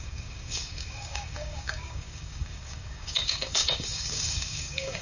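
Brush-tailed porcupine chewing leafy greens: faint, scattered crisp clicks, with a quick run of sharp, louder clicks about three and a half seconds in, followed by a short hiss.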